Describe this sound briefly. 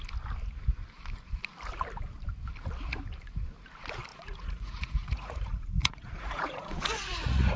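Wind buffeting the microphone in gusts, with water sloshing and splashing around a wading angler.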